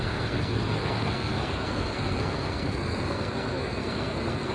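Steady road traffic: bus and motorcycle engines running, a low, even engine rumble with street noise.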